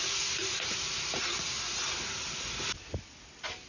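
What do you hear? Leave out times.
Food sizzling in a large metal wok while a metal ladle stirs and scrapes it, with sharp clinks of the ladle striking the pan.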